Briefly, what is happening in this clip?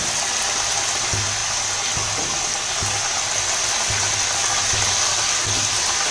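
Sattu-stuffed litti dough balls deep-frying in hot oil in a kadhai: a steady, faint sizzle and bubbling of the oil.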